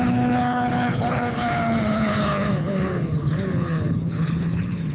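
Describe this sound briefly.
Peugeot 106 XSi's four-cylinder petrol engine revving hard under acceleration, its note rising and falling with throttle and gear changes.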